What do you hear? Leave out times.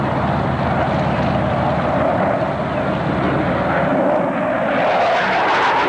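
Jet noise from the twin RB199 turbofan engines of a Tornado F3 during a display flypast.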